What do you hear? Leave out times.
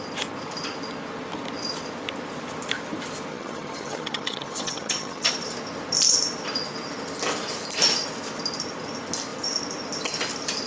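A ferret batting at a small toy dangling on a string against a wall: irregular bursts of light metallic jingling and tapping. A steady hum runs underneath.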